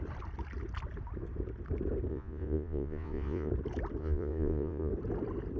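Wind buffeting the microphone while choppy lake water laps and slaps against a kayak hull, with short, irregular splashes.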